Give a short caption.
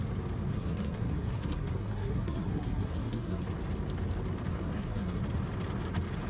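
Automatic car wash heard from inside the car: water spray and soap pelting the roof and glass while soft-cloth brushes rub across the windshield. It is a steady rushing noise with a heavy low rumble.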